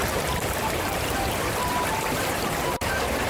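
Shallow stream water running steadily over rocks, with a brief cut-out a little over two and a half seconds in.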